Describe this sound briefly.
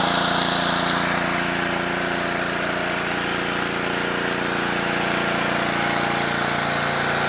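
Pressure washer's Honda GCV190 single-cylinder engine running steadily under load, with the steady hiss of high-pressure water spraying from a surface cleaner onto concrete.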